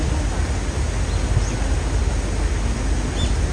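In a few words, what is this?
birds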